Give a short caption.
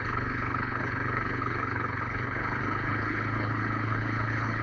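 Kymco MXU 300 ATV's single-cylinder engine running under way.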